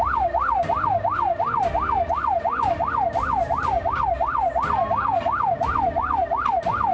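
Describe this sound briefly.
Ambulance siren on its fast yelp setting.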